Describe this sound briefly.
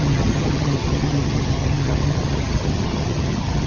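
Street traffic on wet roads: a steady low rumble of car engines.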